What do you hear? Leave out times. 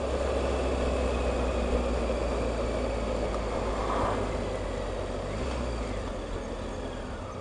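Motorcycle engine idling.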